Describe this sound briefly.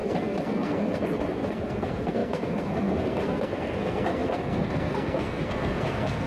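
Peppercorn A1 Pacific steam locomotive 60163 Tornado and its train of coaches rolling past, wheels clattering steadily over the rail joints.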